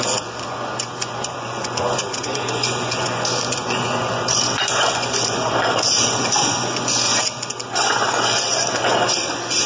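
Wrench cranking the square forcing screw of a bearing puller, a run of short clicking, rasping bursts with a few sharper ticks, as the puller draws the input shaft bearing out of an Eaton Fuller transmission. A steady low hum runs underneath.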